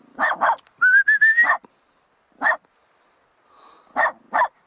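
A small dog barking in short single yaps, spread out, with a person whistling a brief rising whistle about a second in.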